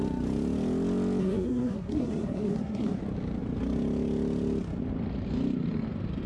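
Quad bike (ATV) engine under the rider, revving up and easing off several times as the throttle is worked; the pitch swells and falls about half a second in, then holds high in two loud stretches later on.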